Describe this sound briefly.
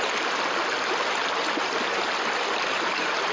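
A stream running steadily: an even rush of flowing water.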